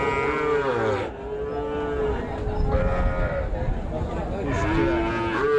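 Sahiwal bull calves mooing, several long drawn-out calls one after another with little gap between them.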